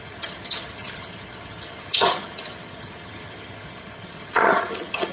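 Small hard clicks and taps as a dental curing light's bent light guide and its small metal and plastic parts are handled and set down on a plastic sheet. The clicks are scattered, with louder knocks about one and a half seconds in, about four seconds in and near the end.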